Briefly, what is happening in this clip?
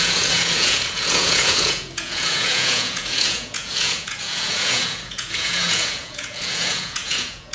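Geared electric drive motors of a small homemade remote-control car running, its wheels rolling on a tiled floor.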